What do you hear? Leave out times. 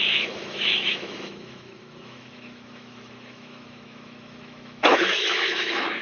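Simpson 4200 PSI gas pressure washer running steadily while the high-pressure spray hisses against concrete steps.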